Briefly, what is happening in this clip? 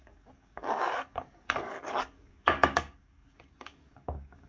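A knife scraping diced pickled cucumber off a plastic cutting board into a bowl.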